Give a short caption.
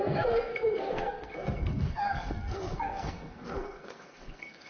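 Pack of Fauve de Bretagne scent hounds giving tongue on the trail of a roe deer.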